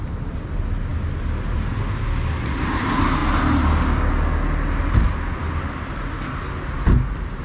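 Street traffic: a car passing by, its tyre and engine noise swelling and fading midway, over a steady low rumble. There are two short thumps toward the end.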